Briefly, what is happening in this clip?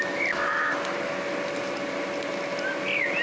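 Budgerigars chirping and warbling.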